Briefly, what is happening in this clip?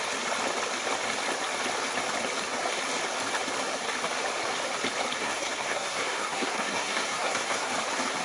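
Small woodland brook running over rocks in little cascades.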